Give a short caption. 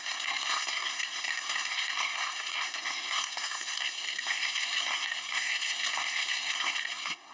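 A whole fish is frying in hot oil in a wok, giving a steady, dense crackling sizzle, with occasional sharp taps of the spatula and tongs against the pan.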